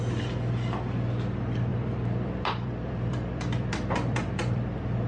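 One sharp metal clack about halfway, then a quick run of light metal clicks as steel tongs are worked open and shut, over a steady low hum.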